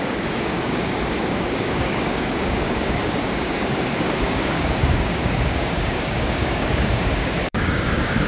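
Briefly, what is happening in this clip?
Muddy floodwater and debris flow rushing through a village: a loud, steady rushing noise of churning water.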